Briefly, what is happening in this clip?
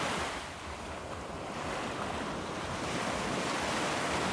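Sea waves washing onto the shore.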